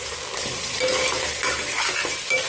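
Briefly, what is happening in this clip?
Food sizzling and frying in a pan while a utensil stirs and scrapes it: irregular clinks and scrapes over a steady hiss.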